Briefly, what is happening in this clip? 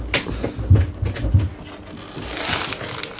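Rustling, crinkling and light knocks of gloved hands gripping and pulling on a flexible toilet discharge hose, working it loose in a cramped engine bay.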